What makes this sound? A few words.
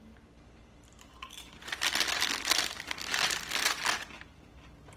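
plastic wrapper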